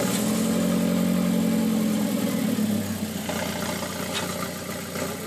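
Alfa Romeo 4C's 1750 TBI turbocharged four-cylinder engine idling just after starting, heard close at the exhaust tip. It runs at a higher, louder idle for about three seconds, then settles to a slightly lower, quieter idle.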